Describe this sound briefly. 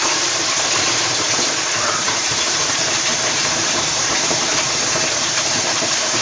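Water running steadily from a kitchen tap, filling a plastic bag.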